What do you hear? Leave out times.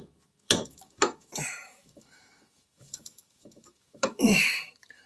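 Scattered sharp clicks and knocks of metal parts as a new rear shock absorber on a Triumph Spitfire is handled and worked toward its mount.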